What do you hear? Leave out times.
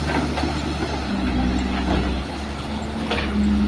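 Kobelco SK200 hydraulic excavator's diesel engine running under load, its note shifting as the hydraulics dig and swing. Several sharp clanks and knocks.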